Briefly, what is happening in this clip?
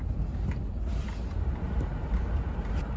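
Road and engine noise heard inside a moving car's cabin: a steady low rumble.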